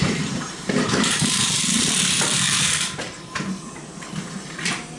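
Small toy train's geared motor running with a ratcheting whir and clicks, with a loud steady hiss for about two seconds starting a second in.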